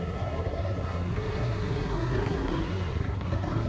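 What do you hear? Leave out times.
Motorcycle running at steady road speed, heard from the moving bike as a constant low engine note under a steady rush of wind and road noise.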